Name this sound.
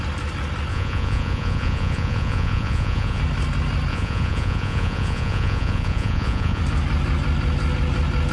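truck engine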